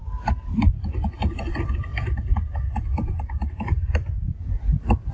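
Computer keyboard keys clicking in an irregular run of presses, about three a second, over a low steady rumble.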